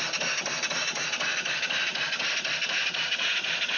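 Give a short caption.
Homemade 3-inch bore, 4-inch stroke mill (box bed) steam engine with a flyball governor running steadily on steam, a fast even rhythm of exhaust beats over a steady hiss of steam.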